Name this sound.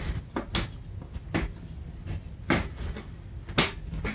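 metal parts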